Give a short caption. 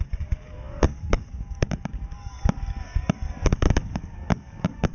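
Aerial firework shells bursting in a dense finale barrage.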